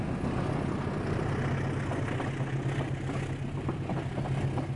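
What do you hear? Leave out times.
GE CC206 diesel-electric locomotive with a GE 7FDL engine.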